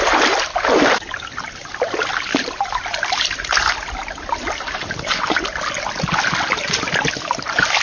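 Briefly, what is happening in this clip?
Small spring-fed stream trickling over pebbles and leaves in shallow water, its sound swelling and fading unevenly.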